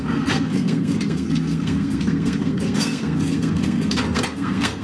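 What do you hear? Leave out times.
Flywheel-driven mechanical power press running with a steady low hum.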